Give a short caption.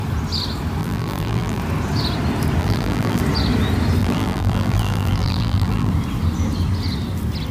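Puppy chewing and crunching a whole boiled egg in dry straw, with sharp crackly clicks.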